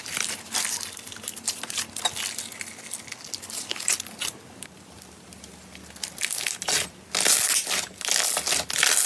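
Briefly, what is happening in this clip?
Slime squeezed and kneaded by hand, including iceberg slime with a dried crust, crackling and popping in quick irregular snaps.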